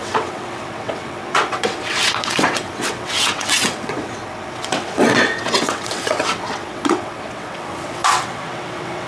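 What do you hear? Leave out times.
Irregular clanks and knocks of metal pots, containers and utensils being handled, some single and some in quick clusters, over a faint steady hum.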